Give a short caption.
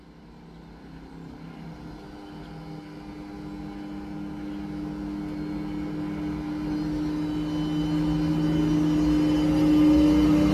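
Czech class 163 electric locomotive hauling a train of double-deck coaches as it approaches and passes.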